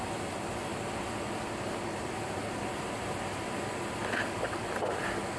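Steady background hum and hiss, then a few short rustles and taps in the last couple of seconds as a freshly spray-painted sheet of card is handled and lifted.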